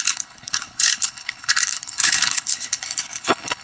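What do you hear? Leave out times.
Cardstock and patterned-paper pieces being handled on a craft mat: a string of short papery rustles and scrapes.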